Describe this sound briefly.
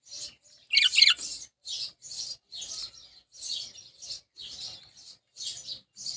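House sparrows chirping: quick runs of short, high chirps in irregular bursts with brief pauses between them.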